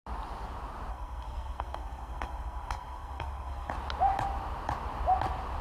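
A mallet knocking a tent peg into the ground with sharp, separate blows about two a second, starting about one and a half seconds in. Some blows leave a short ring.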